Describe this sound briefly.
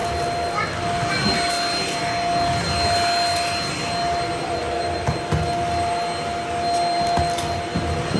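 Bissell vacuum cleaner running steadily as its floor head is pushed over hardwood, with a steady motor whine and rushing air. Scattered sharp ticks are crumbs and debris being sucked up and crunched into the head.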